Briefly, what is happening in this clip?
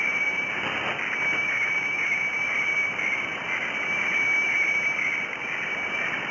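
Shortwave radiofax signal from Bangkok meteorological station HSW64 on 7395 kHz, heard through a receiver as a steady high tone over hiss.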